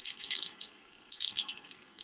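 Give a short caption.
Costume jewelry being handled: a necklace of glass and plastic beads clicking together as it is put down.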